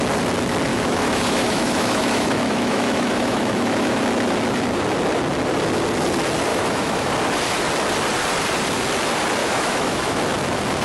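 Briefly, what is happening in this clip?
Motorized hang glider's engine running steadily in flight under heavy wind rush on the microphone.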